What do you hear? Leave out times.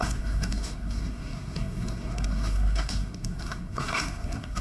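Cheeta slate pencils clicking and clattering against one another and their cardboard box as they are handled and packed, with rustling of the paperboard box, over a low steady hum.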